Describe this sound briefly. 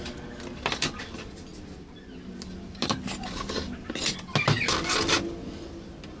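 Tools and wood handled on a workbench cutting mat.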